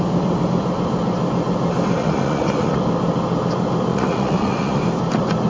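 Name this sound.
truck engine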